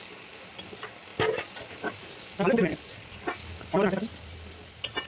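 Thick kalai dal with fish heads bubbling and sizzling in a metal kadai as it is stirred with a long metal spoon, with a few clicks of the spoon against the pan. Two short, louder pitched sounds come about a second and a half apart near the middle.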